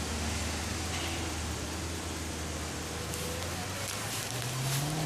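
A low, steady engine drone that rises in pitch near the end, like a motor vehicle speeding up, with a few faint clicks.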